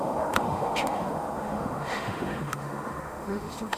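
Distant helicopter running as a steady drone, with a few sharp clicks over it.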